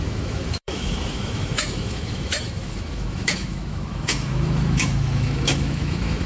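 Steady street-traffic rumble, with a motor vehicle's engine hum passing about four and a half seconds in. From about one and a half seconds in there are sharp taps, roughly one every three-quarters of a second, and a split-second gap in the sound a little over half a second in.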